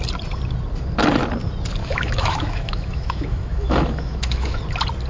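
Hands sloshing jackfruit seeds around in a pot of water and scooping handfuls out, with a few short splashes and drips, the strongest about a second in, near the middle and about four seconds in.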